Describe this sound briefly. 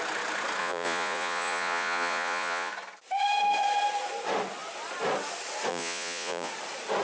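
Street noise with a bus engine running for the first two-thirds.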